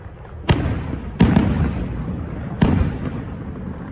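Aerial fireworks bursting: four sharp booms, the first about a second in, two close together near the middle and the last near three seconds, each followed by a low rolling echo.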